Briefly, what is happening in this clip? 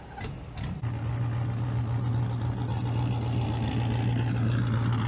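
A large truck engine running loud.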